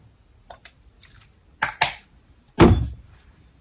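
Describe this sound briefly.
A small plastic bottle and cotton swab handled.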